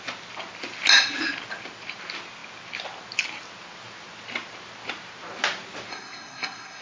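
Knife and fork tapping and scraping on a plate while food is cut and eaten: light irregular clicks, with one sharp ringing clink about a second in.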